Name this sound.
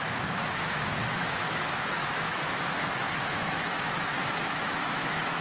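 rain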